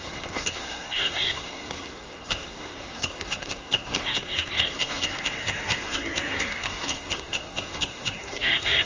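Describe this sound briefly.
Red squirrel scolding.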